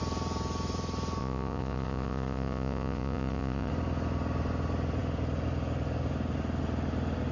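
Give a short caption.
A 115-volt MCH3 high-pressure air compressor running steadily with a fast, even mechanical pulse, just after being switched on to fill a bottle from 150 toward 300 bar.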